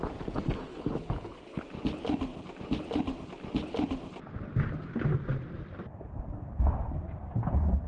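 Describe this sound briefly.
Mountain bike rattling and clattering over a rocky, loose-stone trail: a dense run of irregular clicks and knocks from tyres on stones, chain and frame. The sound changes abruptly a few times.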